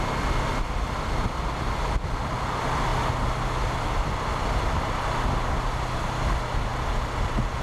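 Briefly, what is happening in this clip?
Honda CBR500R's parallel-twin engine running at a steady cruise, heard from a tank-mounted camera with heavy wind rush over the microphone.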